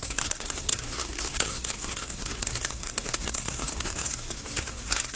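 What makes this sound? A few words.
rain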